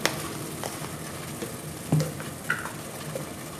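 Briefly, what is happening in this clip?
Stockpot of water and pork bones at a rolling boil, giving off a steady hiss of bubbling. A few light clicks sound over it.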